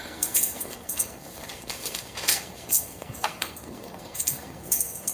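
Thin pages of a small Bible rustling as they are turned, a scattering of brief soft flicks.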